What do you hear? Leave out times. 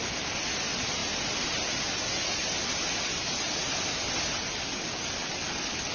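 Floodwater rushing through the Roseires Dam's six open spillway gates: a steady, loud rush of churning water.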